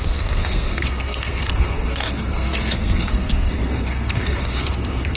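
Fence brace wire being twisted tight with a wooden stick: faint, irregular clicks and scrapes as the wire strands wind around each other.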